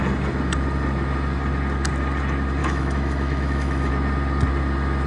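RK25 compact tractor's diesel engine running steadily, driving a rear-mounted 5-foot rotary tiller through fresh ground, with a few short sharp ticks over the drone.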